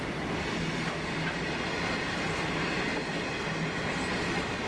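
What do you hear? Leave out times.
Grain train's steel-wheeled hopper wagons rolling past at speed: a loud, steady rumble and clatter of wheels on rail, with a high-pitched squeal from the wheels running through it.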